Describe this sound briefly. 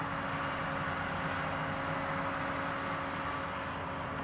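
New Holland front-loader tractor's diesel engine working hard.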